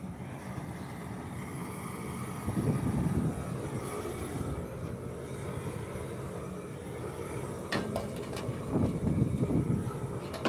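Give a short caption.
Propane torch burning with a steady, uneven rumbling flame as it heats old asphalt to soften it for reshaping.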